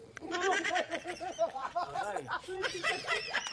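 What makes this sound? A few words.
laughter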